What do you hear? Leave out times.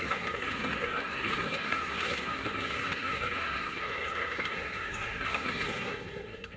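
Pedal big-wheel trikes racing on asphalt: their hard rear rollers grind and scrape steadily on the road surface.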